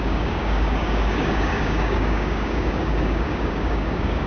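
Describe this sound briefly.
Trains running over a steel railway bridge.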